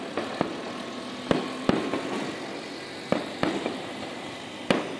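Aerial fireworks shells bursting: a series of sharp bangs, about one a second, over a steady background noise.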